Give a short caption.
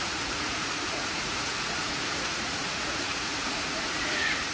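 Steady rush of moving water at an even level.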